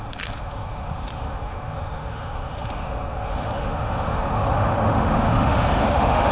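A passing vehicle's rumble builds steadily from about halfway through and grows louder toward the end, over a steady high insect trill. A few light clicks of fishing tackle being handled come near the start.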